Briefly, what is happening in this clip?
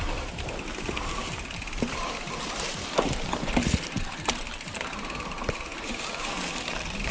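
Mountain bike rolling over a rough trail: steady tyre and wind noise with scattered rattles and clicks from the bike.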